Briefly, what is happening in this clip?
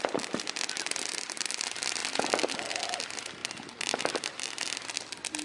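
Ground firework fountain crackling continuously with a rapid stream of pops and sharper cracks, the spray of sparks going off without a break.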